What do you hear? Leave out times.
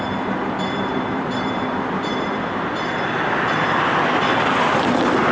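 Train locomotive running as it approaches, a steady rumble and hum, with a fast, even high ticking throughout.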